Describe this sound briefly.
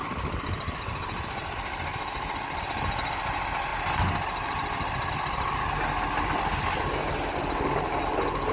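Side-loading garbage truck running at a steady engine note while its hydraulic arm grabs, lifts and tips a kerbside bin. There are a few clunks of the bin and arm.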